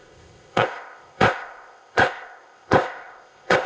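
Snub-nosed revolver fired five times in a quick string, shots about three-quarters of a second apart, each with a short echoing tail.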